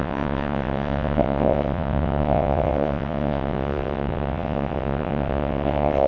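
A steady low rumbling noise.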